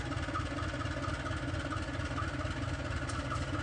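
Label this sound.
locomotive engine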